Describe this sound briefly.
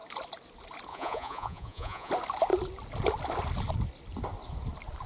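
Water splashing and sloshing around a person standing chest-deep and working a long wooden pole in the water.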